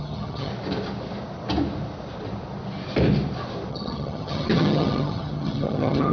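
Bowling alley clatter: a Hammer Vibe bowling ball thrown down the lane, with several sharp knocks of balls and pins, one very sharp crack about two-thirds of the way in and a louder clatter of pins near the end.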